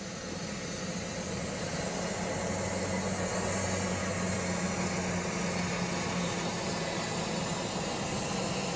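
Heavy diesel truck engines running at low speed in a steady drone, with road noise.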